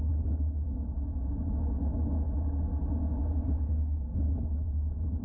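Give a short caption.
Steady low rumble of wind buffeting an action camera's microphone, together with tyre and road noise, from a road bicycle riding along, with a few light ticks.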